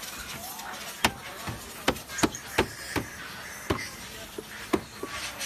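BMW X3 rear door trim panel being struck by hand: a series of sharp, irregular knocks, about two a second.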